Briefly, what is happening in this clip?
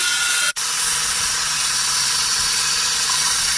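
Small bench belt sander running steadily.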